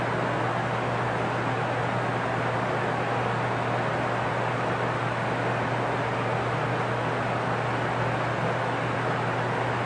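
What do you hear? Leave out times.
Steady room tone: an even hiss with a low hum underneath and no other events.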